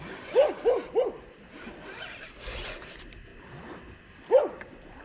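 A dog barking: three quick barks about half a second in, then one more near the end.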